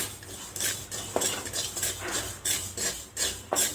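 Wooden spatula scraping and stirring poppy seeds as they dry-roast in a metal kadhai, in quick repeated strokes, about three a second.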